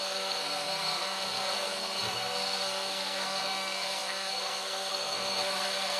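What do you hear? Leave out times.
Homemade CNC router's spindle motor running with a steady whine while its engraving bit cuts an outline into fibreboard.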